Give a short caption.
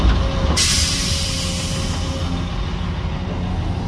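Hyundai HX220AL excavator's diesel engine running steadily under work.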